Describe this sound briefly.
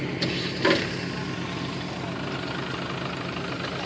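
Land Rover engine idling steadily.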